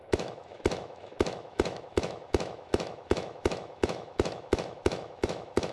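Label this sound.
rifle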